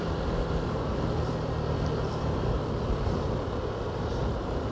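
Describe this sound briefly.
Vehicle driving in city traffic: steady low engine hum and road noise.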